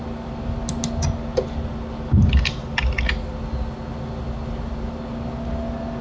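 Computer keyboard keys and mouse buttons clicking sparsely as shortcuts are entered: a few clicks about a second in, then a soft low thump and a quick cluster of clicks around two and a half to three seconds in, over a faint steady hum.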